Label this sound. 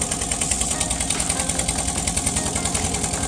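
boat engine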